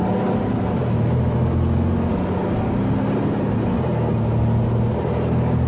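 Fire truck engine running under way, heard loud from inside the cab, its pitch stepping up and down several times as the truck drives off.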